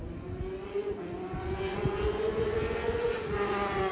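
Racing superbike engine at full throttle passing close by: the engine note climbs steadily for about three seconds, is loudest as the bike goes by, then drops in pitch near the end as it pulls away.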